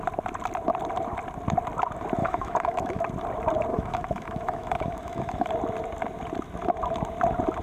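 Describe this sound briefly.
Underwater ambience over a rocky seabed: a continuous crackle of many small clicks over a steady wash of water noise.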